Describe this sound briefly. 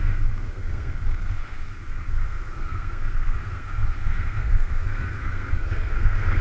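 Wind buffeting the microphone of a body-worn action camera during a fast downhill run on snow: a heavy, steady rumble. Over it runs the hiss of edges sliding and carving on groomed snow, swelling now and then.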